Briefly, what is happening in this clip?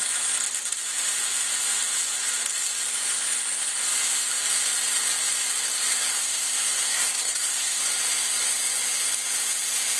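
Kemppi MIG welder running a short-arc weld with .030" wire at 240 inches a minute, about 120 amps, on a 10-gauge steel T-joint: a steady, even arc crackle. The machine is near the limit of what it can do on 110 V, and the puddle keeps filling back up and shortening the arc, which the welder doesn't much like.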